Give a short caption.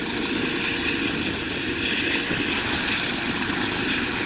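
Air ambulance helicopter running on the ground before take-off: a steady engine whine over a constant rumble of rotor noise.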